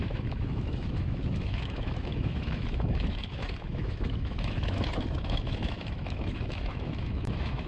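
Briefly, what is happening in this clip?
Wind rushing over the microphone of a rider-mounted camera on a mountain bike descending a dirt singletrack, with a steady low rumble from the tyres on the dirt and many small clicks and rattles from the bike over bumps.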